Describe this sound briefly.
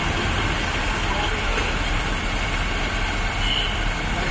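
Belt-driven sugarcane juice crusher running steadily, its gears and rollers turning and crushing cane with a continuous mechanical noise.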